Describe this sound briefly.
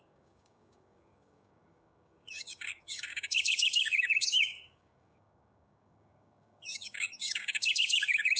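Southern house wren singing.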